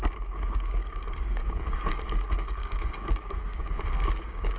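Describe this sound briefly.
Wind buffeting a mountain biker's action-camera microphone during a descent over a rocky trail, a loud steady rumble, with frequent rattles and knocks from the bike and mount jolting over the stones.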